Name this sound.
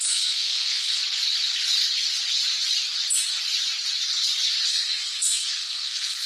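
bunting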